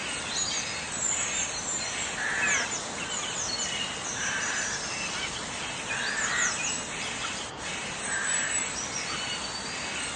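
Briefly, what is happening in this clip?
Birds chirping and calling over a steady background hiss.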